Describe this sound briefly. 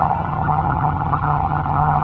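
Police car sirens wailing, several overlapping rising and falling tones at once, over a low steady drone.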